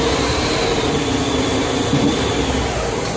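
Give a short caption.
Haas SL-30T CNC lathe running with a steady machine hum.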